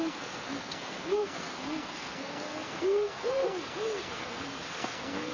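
Many short hooting calls, each rising and then falling in pitch, come in overlapping runs at irregular intervals over the steady rush of a forest stream and small waterfall.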